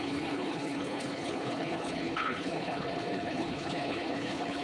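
Blower forcing air into a charcoal forge fire: a steady whooshing hum with a constant tone. A light metallic clink about halfway through.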